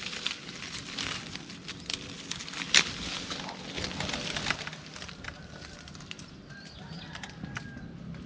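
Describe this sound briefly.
Clove tree leaves and twigs rustling and crackling as a hand moves through the branches among the bud clusters.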